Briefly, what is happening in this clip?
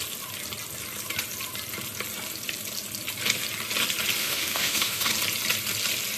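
Pieces of fish frying in hot oil in a pan.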